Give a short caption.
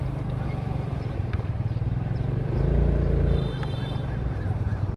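Engine of a moving vehicle running steadily, heard from on board.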